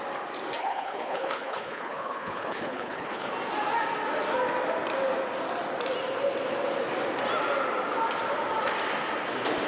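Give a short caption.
Ice hockey game in an echoing indoor rink: spectators calling out and chattering indistinctly, with repeated thuds and slams of the puck and sticks against the boards.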